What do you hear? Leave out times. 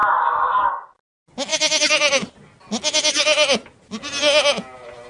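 Four drawn-out, pitched animal calls, each bending in pitch.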